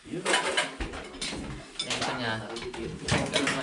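Several people talking and calling out at once, overlapping voices of a group gathered around a table.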